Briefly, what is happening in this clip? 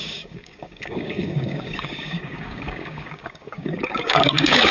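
Underwater: a scuba diver breathing through a regulator, with surges of exhaled bubbles gurgling past the camera.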